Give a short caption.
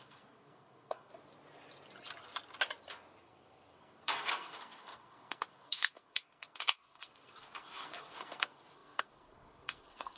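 Irregular clatter of handled cooking gear, short knocks and sharp clicks with a few brief rushes of noise.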